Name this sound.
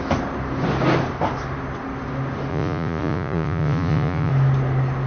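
inflatable kayak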